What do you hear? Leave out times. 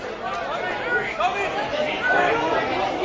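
Spectators chattering at a football ground, several voices overlapping with no clear words.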